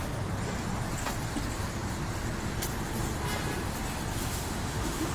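Steady low rumble of outdoor background noise, with a sharp click about a second in and a fainter one about a second and a half later.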